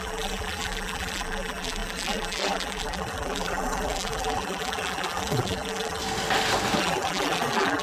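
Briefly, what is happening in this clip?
Road bike's Shimano 105 drivetrain worked during derailleur adjustment: the chain running over the sprockets with scattered clicks and ticks, over a steady hum.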